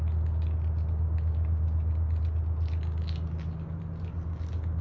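A steady low hum with a faint overtone above it, and light clicks and crackles scattered through it.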